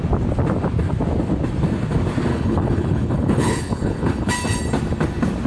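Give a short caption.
Freight cars (covered hoppers and tank cars) rolling past, a steady rumble with clatter of wheels over the rail. Brief high-pitched wheel squeals come several times.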